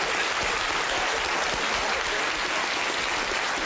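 A large audience of children clapping in steady applause in a lecture theatre.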